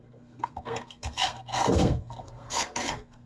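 Rustling and rubbing noises in three short bursts, starting about one and a half seconds in, with the middle one the loudest.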